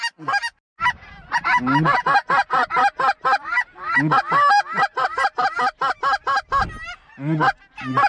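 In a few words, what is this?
goose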